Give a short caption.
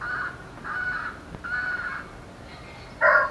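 Chickens: a run of short, repeated clucking calls.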